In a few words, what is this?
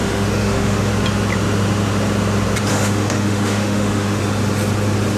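kitchen machinery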